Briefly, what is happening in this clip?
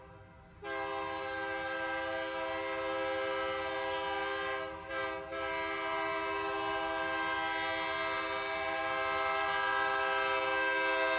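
Diesel locomotive air horn sounding the grade-crossing signal: two long blasts, a short one.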